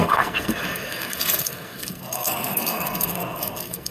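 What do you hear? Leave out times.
A bunch of keys jangling and clinking, amid scattered handling knocks and rustling, while the keys are searched for.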